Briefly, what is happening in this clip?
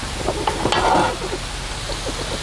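Potato wedges sizzling in a hot skillet on a grill, with a few short bursts of scraping and rattling as the pan is gripped and shifted on the grate.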